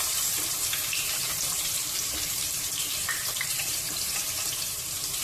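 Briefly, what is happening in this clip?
Marinated chicken pieces shallow-frying in hot oil with curry leaves.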